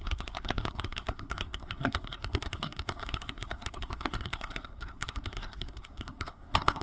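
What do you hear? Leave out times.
Steady, fast typing on a 60% custom mechanical keyboard with lubed Gateron Yellow linear switches, an aluminium plate, a transparent plastic case and PBT keycaps: a continuous run of keystroke clacks.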